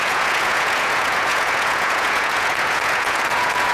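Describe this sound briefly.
Large audience applauding steadily, with a few short shouts from the crowd. The applause slowly fades, and sharp single claps stand out in its later part.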